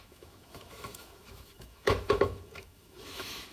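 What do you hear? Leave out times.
Knocks and taps of wooden boards and bar clamps being handled on a workbench.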